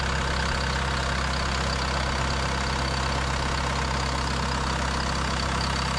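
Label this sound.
wood chipper engine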